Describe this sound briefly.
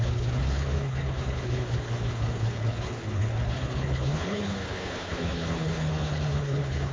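Sea-Doo GTI jet ski's 717 cc two-stroke twin idling steadily on its first test run after the carburetor and fuel lines were refitted.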